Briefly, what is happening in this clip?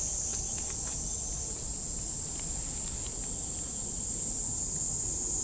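A steady, high-pitched chorus of insects, unbroken throughout, over a low rumble.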